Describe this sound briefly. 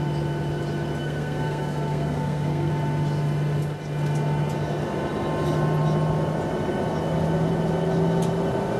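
Steady cabin hum of a Boeing 737-800 on the ground, heard from inside by the wing.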